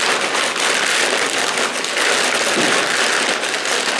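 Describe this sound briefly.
Plastic potting-soil bag crinkling and rustling as it is handled and tipped, with loose soil pouring out of it into a plastic planter bowl.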